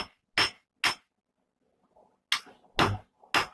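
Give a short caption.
Hand hammer forging a hot steel bar held in tongs on a steel block anvil.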